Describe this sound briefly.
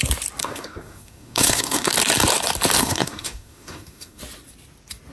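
Foil trading-card pack wrapper being torn open and crinkled.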